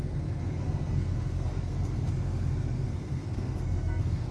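Steady low rumble of road traffic in a jam, with the engines of a bus and a truck close alongside.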